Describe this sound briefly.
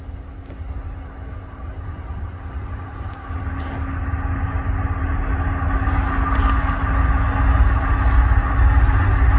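Norfolk Southern freight train's diesel locomotives approaching: a deep engine rumble growing steadily louder.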